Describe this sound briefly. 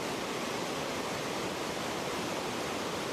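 Wide river waterfall rushing steadily, a dense hiss of falling water and rapids.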